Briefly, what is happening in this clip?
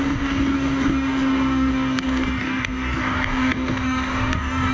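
Motorcycle engine running at a steady cruising speed.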